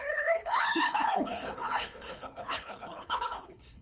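Laughter: a woman laughing in short bursts as she steps barefoot onto loose Lego bricks, loudest in the first two seconds.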